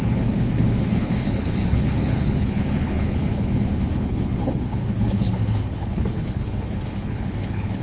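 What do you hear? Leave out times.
Steady low rumble of car engine and road noise heard from inside a moving car.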